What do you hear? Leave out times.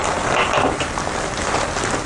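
Kitchen knife cutting through an orange and lemons: a dense run of small, wet crackles as the blade goes through peel and juicy flesh.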